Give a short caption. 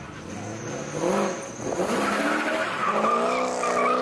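A car drifting.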